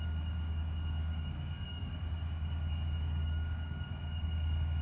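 Steady low engine rumble, unchanging in pitch, with a faint constant high tone over it.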